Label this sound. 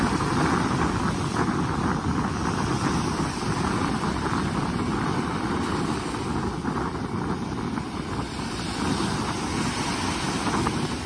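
ocean waves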